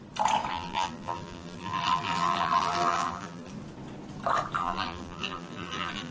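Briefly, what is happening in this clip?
Milk poured in a thin stream into a ceramic mug, quiet pouring and trickling broken by small clinks and taps.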